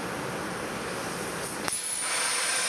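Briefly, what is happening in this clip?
CNC plasma cutter torch cutting steel plate: a harsh hiss of the arc and air jet with a thin high whine.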